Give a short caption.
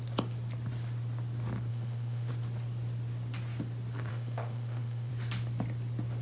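A Pomeranian gnawing on a chew stick, with faint, scattered clicks and crunches of its teeth on the stick, over a steady low hum.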